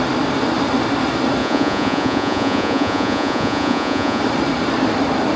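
Steady background hum and hiss with no separate events, unchanging in level throughout.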